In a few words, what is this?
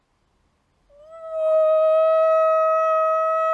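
human holler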